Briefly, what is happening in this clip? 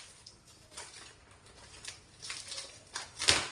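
Hands rustling and crinkling paper and plastic packing while pulling it out of a cardboard box, in irregular bursts.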